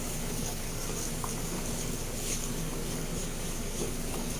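Pork menudo simmering in a frying pan: a steady bubbling hiss of the sauce, with a few light taps of a spatula against the pan.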